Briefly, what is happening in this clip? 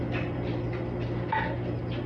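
Wooden spoon scraping and scooping in a glass baking dish as a portion of casserole is served onto a ceramic plate, with a few light clinks of dishware.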